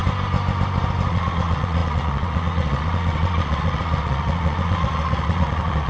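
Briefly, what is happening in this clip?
Snowmobile engine idling while the electric motor of a Champion 2000 lb ATV winch whines steadily under heavy load, slowly dragging the sled and a towed log uphill.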